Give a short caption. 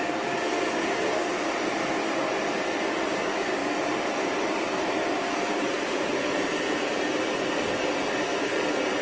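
Gas jets of a commercial double wok burner range burning at high flame: a steady, unbroken rushing noise.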